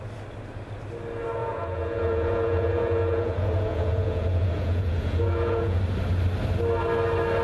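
Approaching Norfolk Southern diesel locomotive sounding its multi-note air horn: a long blast, a short one, then another long blast starting near the end. Under it the locomotive's diesel engine and the train's rumble grow louder as it comes closer.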